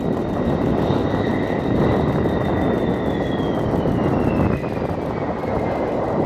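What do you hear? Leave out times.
F-16 Fighting Falcon jet engines as the fighters fly low over the runway and land: a steady jet roar with a high turbine whine that falls in pitch as each aircraft passes.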